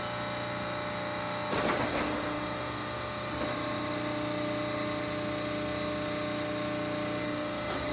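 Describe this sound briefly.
Steady machine hum with a constant whine from a 4-roll hydraulic plate roll's hydraulic power unit running.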